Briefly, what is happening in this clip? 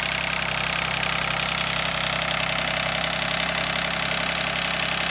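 John Deere 855 compact tractor's three-cylinder diesel engine idling steadily, heard up close at the open engine bay.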